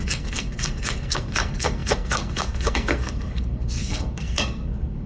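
A deck of tarot cards being shuffled by hand: a rapid run of light card snaps, about five a second, for roughly four seconds. Near the end come a brief brushing slide and a single tap as cards come out onto the table.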